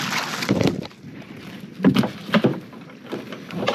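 A short rush of noise at the start, then a few sharp knocks and clunks spaced about half a second to a second apart.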